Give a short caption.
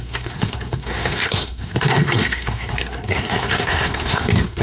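Tangled beaded necklaces being handled and pulled apart: beads clicking and rattling against each other in small irregular bursts, with rustling.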